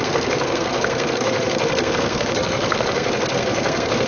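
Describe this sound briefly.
Computerized embroidery machine stitching out a design in the hoop: a steady, rapid run of needle strokes.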